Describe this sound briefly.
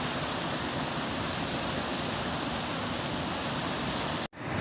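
Muddy floodwater in spate rushing over a submerged causeway.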